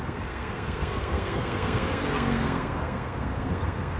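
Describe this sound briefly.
Road traffic on a multi-lane urban road: a steady rush of tyres and engines.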